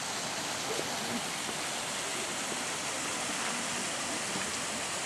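Small garden waterfall spilling into a pond: a steady, even rushing of water.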